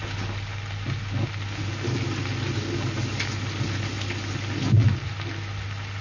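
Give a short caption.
Noodles and vegetables sizzling in a nonstick frying pan while a wooden spatula stirs and tosses them.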